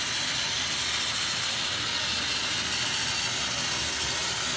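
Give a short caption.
Roomba robot vacuum running on carpet.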